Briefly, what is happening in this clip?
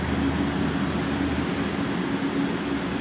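Steady mechanical hum with a constant drone.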